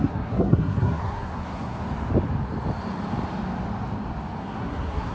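Road traffic: cars and pickups passing on a highway close by, a steady rush of tyres and engines.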